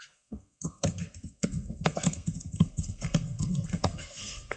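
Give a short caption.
Typing on a computer keyboard, a fast irregular run of soft key clicks picked up by a laptop microphone.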